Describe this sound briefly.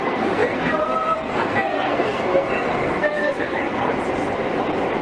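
Interior of an R160A subway car running between stations: a steady, loud rumble and rattle of the moving train.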